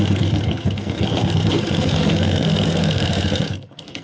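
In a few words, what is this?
sewing machine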